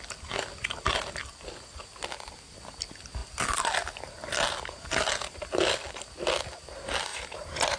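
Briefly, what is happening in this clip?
Crisp crunching and chewing of fried crispy pork belly skin being bitten and eaten.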